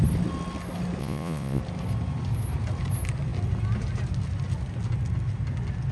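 Low, steady engine rumble of a small tourist road train, heard from on board as it moves along.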